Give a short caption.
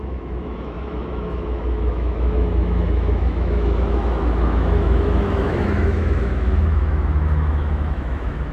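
Road traffic passing close by.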